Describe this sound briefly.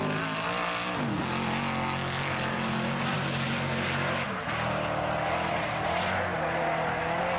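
1964 Chevrolet Malibu SS race car's V8 engine running hard on the track, loud and steady.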